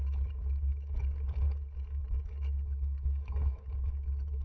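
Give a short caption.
Mountain bike riding down a rocky, leaf-covered trail, heard from a handlebar-mounted GoPro Hero 4: a steady low rumble of vibration through the bars and mount, with constant rattling and clicking as the tyres run over stones.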